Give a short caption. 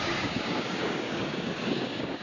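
Boeing 767-300ER's Pratt & Whitney PW4060 turbofans running low on the runway, a steady jet rumble and hiss.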